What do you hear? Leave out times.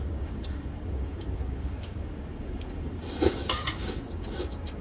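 Metal chopsticks clicking against a metal ramyeon pot and each other while instant noodles are lifted out.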